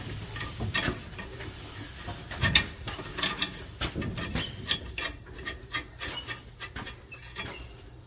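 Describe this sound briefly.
Light, irregular metallic clicks and clinks of nuts and washers being handled and threaded by hand onto a steel U-bolt on the tie rod.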